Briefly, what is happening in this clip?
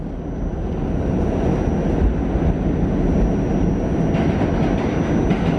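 R46 subway car of the A train running through the tunnel, heard from inside the car. A steady loud rumble of wheels and motors.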